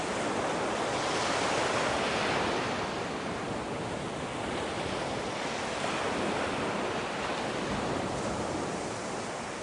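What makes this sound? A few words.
ocean surf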